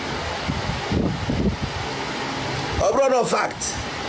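A man's voice: low murmuring in the middle, then a short clear burst of speech near the end, over a steady background noise.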